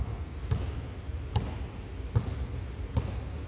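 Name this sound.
basketball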